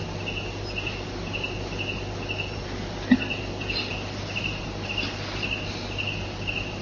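A cricket chirping steadily, short chirps at one pitch about twice a second, over the hiss and low steady hum of an old recording.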